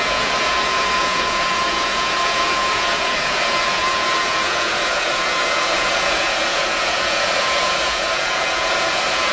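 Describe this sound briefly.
Blow dryer running steadily on a dog's wet coat after a bath: a constant rush of air with a thin, steady high whine.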